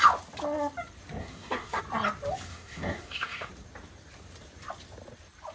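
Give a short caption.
A flock of chickens clucking as they feed.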